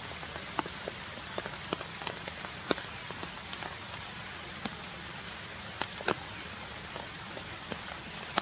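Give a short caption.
Rain falling: a steady hiss with irregular sharp ticks of single drops scattered through it.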